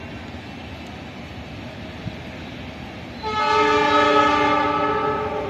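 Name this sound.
train horn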